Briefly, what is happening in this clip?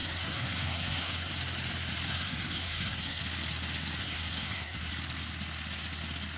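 Powertrac 445 tractor's diesel engine running steadily as it works a paddy reaper through the field, a low even drone under a broad hiss. The sound slowly fades as the tractor moves away.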